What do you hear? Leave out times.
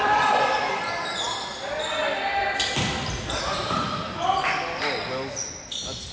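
Volleyball rally in a gymnasium: the ball is struck sharply again and again amid players' and spectators' shouts and chatter in an echoing hall.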